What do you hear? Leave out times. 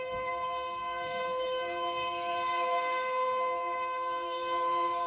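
Diesel locomotive's air horn held in one long continuous blast, a steady chord of several tones, growing louder as the train approaches.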